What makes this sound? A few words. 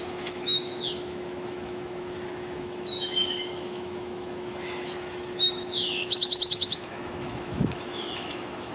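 songbird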